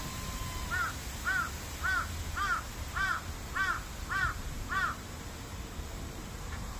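A crow cawing eight times in an even series, a little under two caws a second, each caw rising and falling in pitch, over a steady low rumble.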